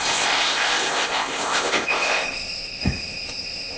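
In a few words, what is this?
multimeter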